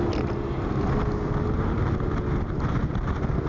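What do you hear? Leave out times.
Bass boat running at speed across open water: a steady loud rush of wind over the microphone.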